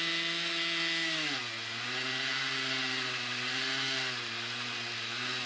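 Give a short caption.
Chainsaw on an Alaskan chainsaw mill ripping lengthwise through a monkey puzzle log. It runs hard throughout, its pitch sagging and recovering several times as the long cut loads the chain.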